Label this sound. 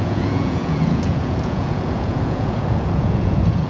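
traffic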